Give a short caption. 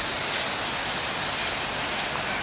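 Steady outdoor ambience with a continuous high-pitched insect drone over a background hiss.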